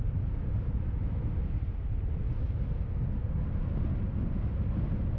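Steady wind rush buffeting an action camera's microphone on a bicycle coasting fast downhill, a loud low rumble with no breaks.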